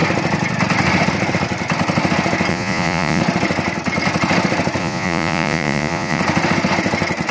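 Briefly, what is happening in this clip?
Small engine running steadily, driving a roller sugarcane juice crusher as cane stalks are fed through.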